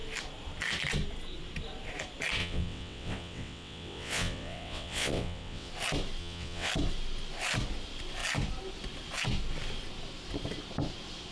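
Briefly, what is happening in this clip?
Cleaver chopping peeled sweet potato into chunks on a thick wooden chopping block.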